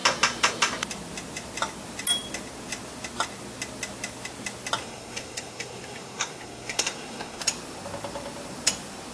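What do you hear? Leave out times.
Small sharp clicks and ticks at an electric hot plate warming glass beakers of melted candle material.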